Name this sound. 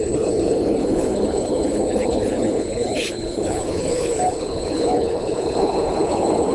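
hydraulic pump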